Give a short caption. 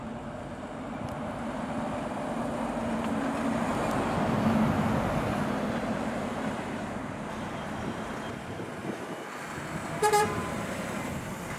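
Heavy lorries driving past with diesel engines running.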